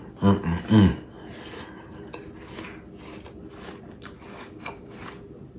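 A man chewing a bite of crisp green apple with his mouth closed, soft crunches running on throughout. In the first second he gives three short hummed 'mm' sounds.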